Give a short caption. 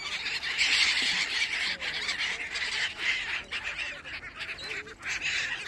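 A flock of gulls calling continuously, many harsh squawking calls overlapping, with wings flapping as they crowd together on the water. The sound cuts in abruptly a moment in.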